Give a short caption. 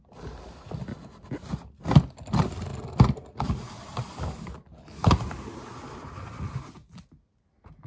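Small diecast toy cars being pushed and rolled over a hard surface, clicking and knocking against each other and against their boxes. The noise breaks off abruptly several times.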